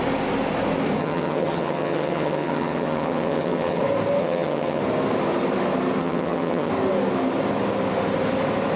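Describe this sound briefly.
Cabin sound of a 2011 Gillig Advantage transit bus under way, its Cummins ISL9 inline-six diesel and Allison B400R automatic transmission whining. The pitch climbs through upshifts as the bus pulls away, holds steady while cruising.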